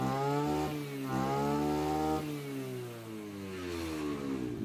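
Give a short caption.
Maruyama BigM KC26 26cc brush cutter engine revved in about six quick throttle blips, its pitch rising and falling each time.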